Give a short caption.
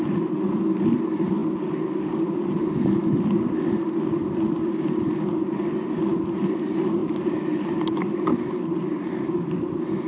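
Mountain bike rolling steadily on an asphalt lane: tyre hum mixed with wind noise on the camera microphone.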